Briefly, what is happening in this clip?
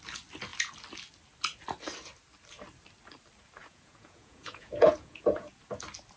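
Close-up eating sounds: chewing and wet mouth smacks as rice, dal and pork are eaten by hand, in scattered short clicks.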